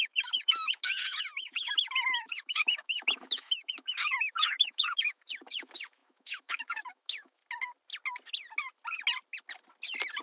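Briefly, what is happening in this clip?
Young girls' high-pitched, squeaky voices: quick squeals, chirps and laughter coming thick and fast without clear words.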